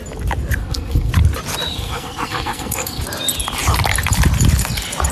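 A dog sniffing and panting close to the microphone, with scattered small clicks and one sharp click about three and a half seconds in.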